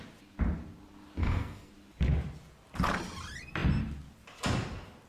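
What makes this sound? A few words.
sound effect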